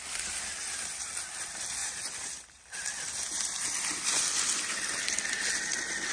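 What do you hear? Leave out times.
Brushed electric motor and gear drivetrain of a Laegendary Grando 1:10 scale RC crawler whirring in low gear.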